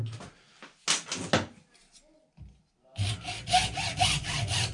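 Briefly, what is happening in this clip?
Hand hacksaw cutting a short length off a part clamped in a bench vise: two runs of quick back-and-forth strokes.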